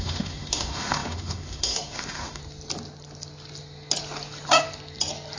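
Long metal spatula scraping and knocking against a metal kadai while stirring thick chicken curry, in irregular strokes, the loudest about four and a half seconds in.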